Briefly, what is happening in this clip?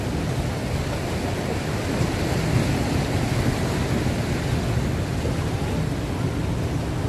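Ocean surf surging and foaming around granite rocks, a steady rushing wash of water.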